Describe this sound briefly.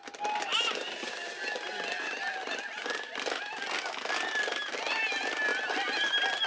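Horses galloping, hooves drumming quickly.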